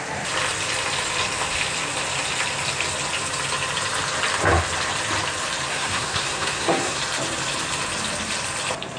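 Eggplant and potato curry sizzling in a pot on the stove as water goes in for the gravy. A dull knock comes about halfway through, and a lighter click a couple of seconds later.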